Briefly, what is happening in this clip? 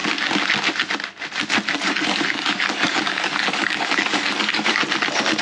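Pieces of raw black crab (a'ama) in their shells rattling and clattering as they are mixed with seasoning in a container.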